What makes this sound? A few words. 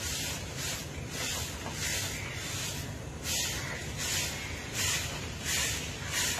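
broom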